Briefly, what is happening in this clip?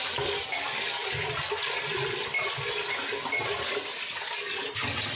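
Fish curry boiling in a pot.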